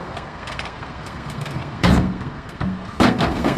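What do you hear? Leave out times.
Scattered clicks, knocks and clunks of plastic and metal from handling a portable oil heater after refuelling: the fuel can and caps being moved, the heater's fuel lid closed and its buttons pressed.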